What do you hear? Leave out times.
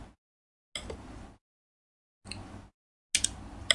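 A few sharp clicks of laptop keyboard keys as a spreadsheet formula is typed, over a faint low hum, broken up by stretches of dead silence.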